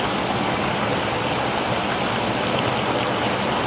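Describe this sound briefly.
Steady rush of water pouring over a concrete spillway dam.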